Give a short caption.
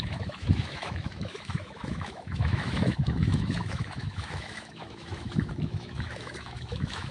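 Wind buffeting the microphone in uneven low gusts, with water sloshing and splashing as feet wade through shallow water.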